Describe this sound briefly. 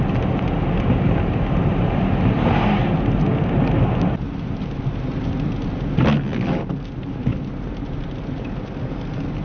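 Freezing rain falling steadily, an even hiss and patter, with several brief swishes spread through it.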